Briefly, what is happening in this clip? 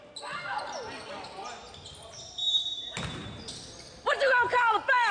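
A basketball bouncing on a hardwood gym court during play, with scattered shouts from players and coaches, all echoing in a large gymnasium.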